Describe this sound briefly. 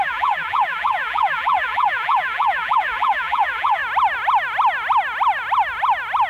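Police siren in fast yelp mode.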